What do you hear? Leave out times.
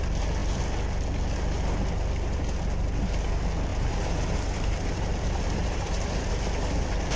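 Heavy rain heard from inside a car's cabin: a steady rush of rain on the glass and body together with a low rumble of road and engine noise.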